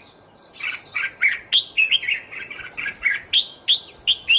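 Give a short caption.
Several small songbirds chirping and twittering in dense, overlapping runs of short high calls and trills, with no pause.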